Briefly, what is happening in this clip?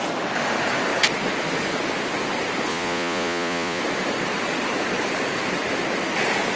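Steady rushing of a stream, with a few sharp snaps and crackles of dry sticks and dead leaves being handled.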